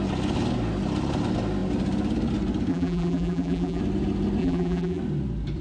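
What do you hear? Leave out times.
RB25 straight-six on individual throttle bodies running, revved by hand at the throttle linkage. The revs rise and fall several times.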